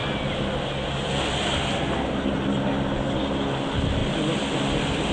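A steady engine drone with a low, even hum over a background of outdoor noise; the hum fades about four seconds in.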